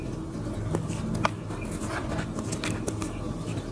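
Dry crumbly mud dirt being crushed and rubbed between the fingers, giving scattered small crunches and crackles, the sharpest about one and a half seconds in. A steady low hum runs underneath.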